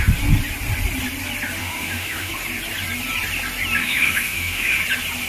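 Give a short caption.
A large flock of chicks peeping continuously, many short high chirps overlapping, over a faint steady hum.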